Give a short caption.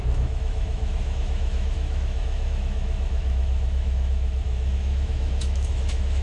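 VW air-cooled 2332 cc stroker flat-four with dual Weber IDF 44 carburettors running steadily, heard from inside the cab of a Type 2 split-window bus.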